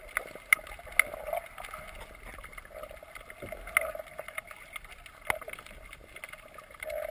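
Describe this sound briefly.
Muffled underwater sound through a GoPro's waterproof housing: water gurgling and sloshing, with scattered sharp clicks throughout.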